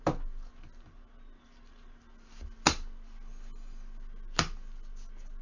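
Three sharp taps of trading cards and packs being handled on a table, the second the loudest, over a steady low hum.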